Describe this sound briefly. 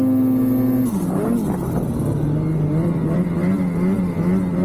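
Ski-Doo Summit Expert Turbo snowmobile's two-stroke turbo engine being ridden through deep powder. The revs rise and fall over and over as the throttle is worked, with a few longer held high revs and one stretch dropping to a low steady run.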